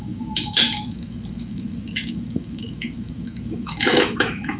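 Ranch dressing squirted from a plastic squeeze bottle onto a plate: a small click, then about three seconds of soft, stuttering squirting, with a louder sputter about four seconds in.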